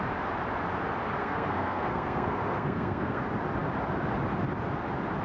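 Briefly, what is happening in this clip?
Steady distant road-traffic noise, an even rush with no swell or single passing event standing out.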